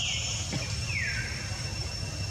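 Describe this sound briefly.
Baby monkey giving short, high squeals that fall in pitch.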